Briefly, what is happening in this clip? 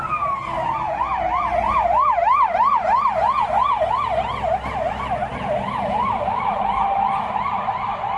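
Fire engine sirens on an emergency run.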